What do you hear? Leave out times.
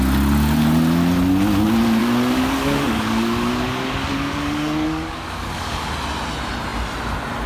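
Classic Porsche sports cars pulling away one after another, each engine climbing in pitch as it accelerates, with breaks at the gear changes. Tyres hiss on the wet road throughout.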